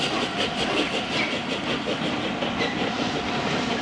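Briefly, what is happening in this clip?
Steam locomotive chuffing with rapid, even exhaust beats and a steady hiss as a steam-hauled train gets under way.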